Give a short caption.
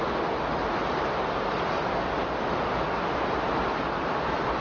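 Windstorm noise: a steady, even rush of wind with no gusts rising or falling.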